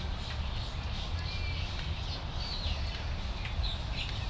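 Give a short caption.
Birds calling with many short, quick downward chirps, over a steady low rumble.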